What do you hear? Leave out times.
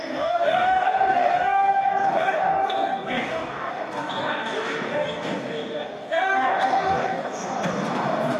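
Basketball game in a gym: the ball bouncing on the hardwood floor, with players and spectators calling out, none of the words clear, echoing in the large hall.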